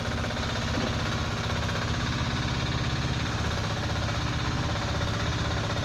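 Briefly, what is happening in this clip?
A small 4x4 stand-on mini loader's engine running steadily as the machine works and drives.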